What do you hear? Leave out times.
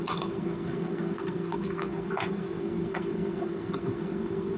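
Corgi puppy chewing food, with scattered faint crunches and clicks at irregular intervals. A steady low hum runs underneath.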